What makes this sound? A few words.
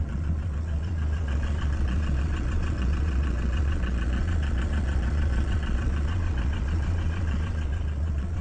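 diesel engine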